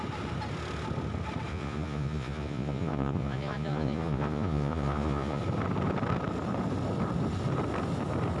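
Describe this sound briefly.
Continuous road noise from moving vehicles: engine drone and tyre noise with wind buffeting the microphone, and a thin steady whine running through it.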